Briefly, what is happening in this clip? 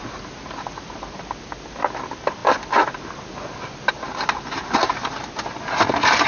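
Thin plastic model-kit parts being pressed out of their flat plastic cards and handled: irregular clicks, snaps and crackles.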